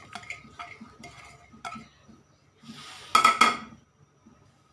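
Ladle clinking and knocking against a large metal cooking pot as it stirs laksa broth with torch ginger and lemongrass, with one louder ringing scrape of the ladle on the pot about three seconds in.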